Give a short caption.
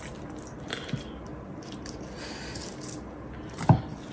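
Gloved hand squishing raw chicken breast in a thick, oily spice marinade: faint wet squelching as the meat is worked and coated.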